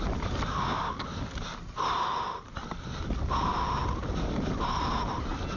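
Enduro rider's heavy, rhythmic breathing inside the helmet, a breath about every second and a half, over constant wind buffeting on the helmet-camera microphone and the low rumble of the dirt bike.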